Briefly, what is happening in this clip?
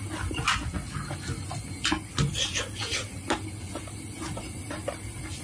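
Close-miked eating sounds: a man chewing rice and curry with wet mouth smacks, irregular soft clicks and smacks, while his fingers scrape and gather rice on a banana leaf.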